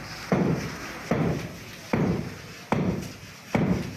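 Masons hammering on the floor above: a steady series of heavy hammer blows, five evenly spaced strikes about one every 0.8 seconds, each with a short ringing decay.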